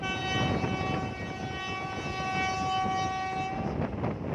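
Train horn sounding one long steady blast of nearly four seconds, over the rumble and rail clatter of the moving passenger train.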